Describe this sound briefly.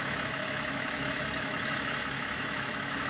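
Engine of a GMC C7500 bucket truck running steadily at idle with the PTO engaged to power the raised aerial boom.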